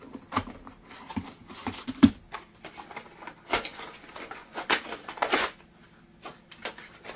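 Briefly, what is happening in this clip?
Foil football-card packs being torn open by hand and their wrappers crinkled, in repeated bursts of tearing and rustling.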